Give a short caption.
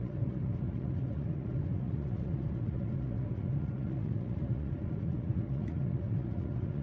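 Steady cabin noise inside a Boeing 787-9 during the climb after takeoff: a constant low rumble of airflow and the GEnx-1B turbofan engines, with a few faint steady hum tones over it.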